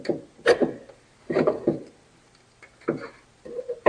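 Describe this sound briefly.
Ford dual-tone horn assembly and its bracket knocking, clicking and scraping against the grille and surrounding parts as it is wiggled up and out by hand: irregular light taps, at times several in quick succession.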